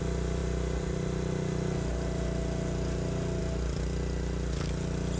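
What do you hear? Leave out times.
Small gas engine of a hydraulic log splitter running steadily throughout, its note shifting a few times as the splitter works.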